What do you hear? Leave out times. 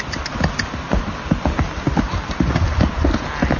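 Hoofbeats of a horse cantering on a sand arena surface.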